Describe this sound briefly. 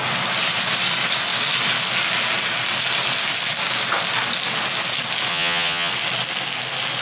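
Oil sizzling in a flat steel pan over a gas burner as a block of tuna sears: a steady frying hiss with a few faint crackles.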